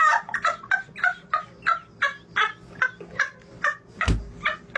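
Boys laughing hard in a rapid string of short, high-pitched bursts, about three a second. A single thump comes about four seconds in.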